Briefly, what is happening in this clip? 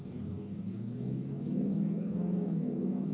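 Ford Mustang GT's 5.0-litre V8 heard from inside the cabin, pulling hard from a standstill. Its note climbs in several sweeps as the 10-speed automatic upshifts.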